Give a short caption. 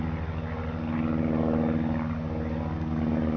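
Light propeller aircraft engine droning overhead.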